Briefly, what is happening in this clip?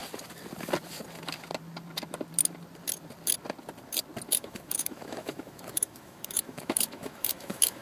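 Hand ratchet clicking in quick, uneven runs as a 10 mm screw is tightened.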